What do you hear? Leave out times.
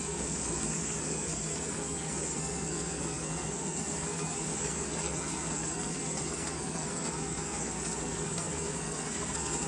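Steady, unchanging drone of diesel farm machinery: a combine harvester running while its auger unloads soybean grain into a trolley, with a tractor alongside.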